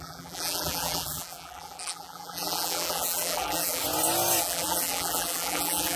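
Brush cutter engine running, its speed rising and falling as it cuts; it grows louder about two and a half seconds in.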